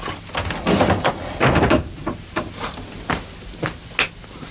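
A string of irregular wooden knocks and clicks from a plank gate being handled. The loudest comes about one and a half seconds in, and there is a last sharp click near the end.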